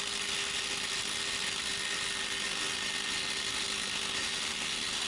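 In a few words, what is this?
angle grinder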